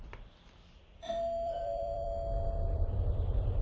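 Two-tone ding-dong doorbell chime: the first, higher note sounds about a second in and a lower note follows half a second later, both ringing on and fading over about two seconds. A low rumble swells underneath.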